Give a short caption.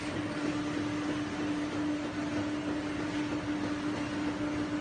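Waste-tyre cracking and grinding line running: crushers, pulverizer and conveyors making a loud, steady industrial din over a constant low hum.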